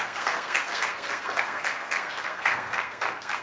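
Small audience applauding, many hands clapping steadily at once.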